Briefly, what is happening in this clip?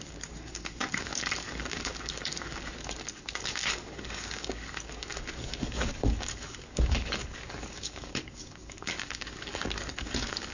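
Blocks of dyed gym chalk being crushed.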